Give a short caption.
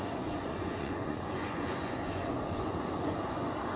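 Pratt & Whitney PT6A-50 turboprop engines of a de Havilland Dash 7 running at ground idle during the engine start-up sequence: a steady turbine whine and propeller noise.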